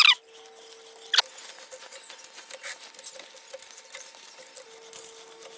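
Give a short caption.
Small clicks and fabric rustling as curtain hooks are clipped onto the rollers of a curtain track.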